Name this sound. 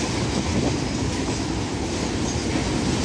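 freight train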